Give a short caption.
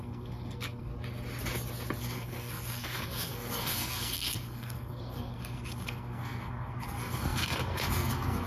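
Pages of a paperback coloring book being turned one after another: faint rustling and swishing of paper, with a few soft taps.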